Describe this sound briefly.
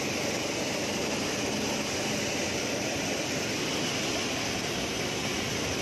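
Honda GX single-cylinder petrol engine running steadily under load, driving a portable dry-coffee huller that is stripping the dry skins off coffee beans, with the rushing noise of the hulling mill over the engine. It stays at an even, unbroken pitch and loudness.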